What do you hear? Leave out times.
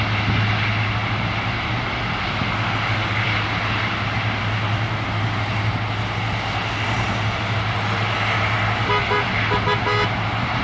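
Three-engined jet airliner's engines running at low power before take-off, a steady roar with a low hum. Late on, a horn sounds a quick string of short beeps over it.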